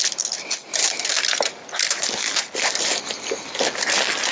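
Shock-corded aluminium tent pole sections being unfolded and snapped together: a run of light clicks and rattles with some rustling.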